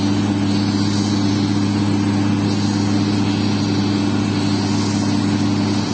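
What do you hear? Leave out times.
Hydraulic excavator's diesel engine running steadily, a constant low hum that does not change pitch.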